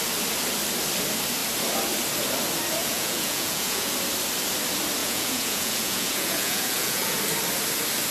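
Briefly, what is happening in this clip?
Steady rushing water noise from the aquarium tank, with faint voices in the background.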